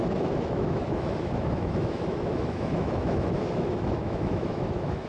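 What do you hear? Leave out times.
Wind buffeting the microphone over the road noise of a car driving.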